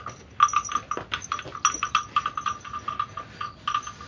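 Quick, irregular clacking, several knocks a second, each with a short ringing tone, as a bloated cow champs on a salted wooden stick held crosswise in its mouth.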